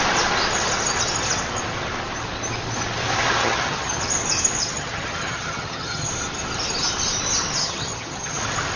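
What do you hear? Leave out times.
Birds calling over a steady hiss.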